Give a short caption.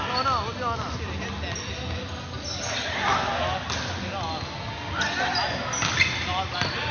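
Indoor volleyball rally in a gym hall: players' shouts and calls echo, with sharp slaps and thuds of the ball being hit and striking the floor.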